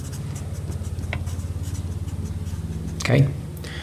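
Felt-tip marker writing on paper: a series of short, faint scratching strokes, over a steady low electrical hum.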